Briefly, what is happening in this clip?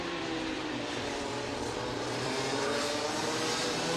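Racing kart engines at high revs, their pitch rising and falling over and over as the karts accelerate and lift off through the corners.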